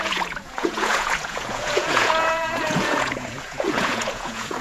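Footsteps splashing and sloshing through shallow water on a flooded trail, with branches of a fallen tree rustling and scraping as they are pushed through: irregular splashes and knocks.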